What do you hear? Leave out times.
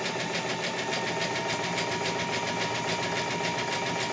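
Brother Innovis XV sewing machine stitching a zigzag, its motor hum with the needle's rapid chatter.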